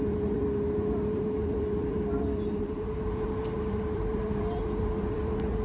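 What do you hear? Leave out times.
Cabin noise of a Boeing 737 MAX 8 taxiing, its CFM LEAP-1B engines at idle: a steady low rumble with one clear steady hum over it.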